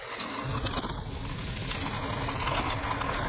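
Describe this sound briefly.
Low rumble of a scooter moving along a street, with wind on the microphone and wheels on the road.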